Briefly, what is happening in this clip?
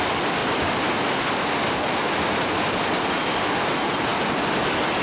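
Steady rushing of the Animas River's fast-flowing water.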